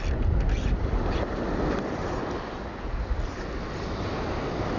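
Waves breaking and washing up a pebble beach, with wind rumbling and buffeting on the microphone, a steady loud noise with a few brief rattling crackles.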